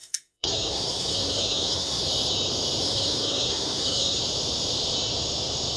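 A quick camera-shutter click sound, then a steady outdoor chorus of insects, crickets among them, with a high trill that pulses about once a second.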